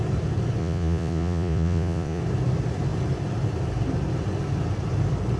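Kitchen range hood exhaust fan running with a steady low hum and airy hiss.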